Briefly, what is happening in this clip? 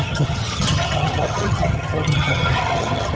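A football being kicked and struck on an artificial pitch.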